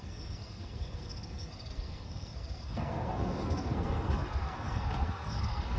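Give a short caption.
Outdoor ambience.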